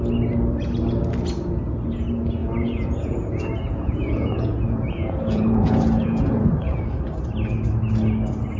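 Small songbirds chirping repeatedly over a steady low drone of twin piston aircraft engines from a Beech 58 Baron, whose pitch drifts slightly.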